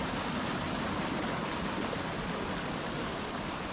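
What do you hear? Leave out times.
Small rocky forest stream rushing and cascading over boulders: a steady rush of water.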